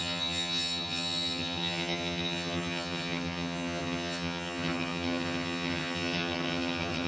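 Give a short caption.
A long freight train of high-sided box wagons rolls steadily past behind a Class 66 diesel locomotive, its wheels rumbling on the rails.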